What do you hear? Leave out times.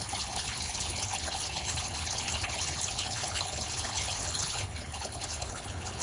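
Melted beeswax and water running in a thin stream from the outlet tap of a stainless steel wax melter into a plastic bucket.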